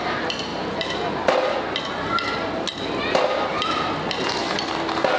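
Repeated sharp knocks, about one a second, each with a short ringing tail, over a steady background hubbub.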